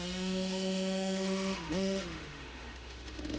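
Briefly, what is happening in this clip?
Small single-cylinder mini dirt bike engine revving.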